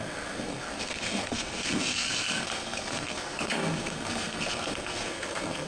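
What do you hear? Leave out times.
Scattered knocks, clicks and rustling from things being handled.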